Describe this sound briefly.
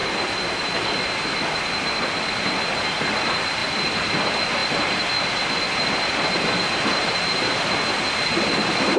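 K-36 2-8-2 steam locomotive No. 489 working toward the listener with a steady hiss.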